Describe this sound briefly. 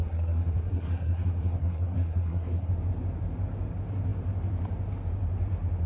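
Union Pacific diesel locomotive 1743's engine running with a strong, steady low drone as it moves along with covered hopper cars.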